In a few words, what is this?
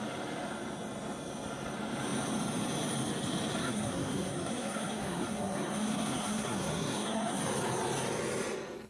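hot-air blower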